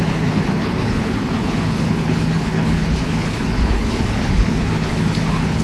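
Steady low street-traffic hum with a constant low drone, swelling into deeper rumbles about four seconds in.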